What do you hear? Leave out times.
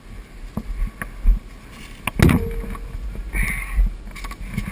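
Close handling noise as a large solar panel is moved right against the camera.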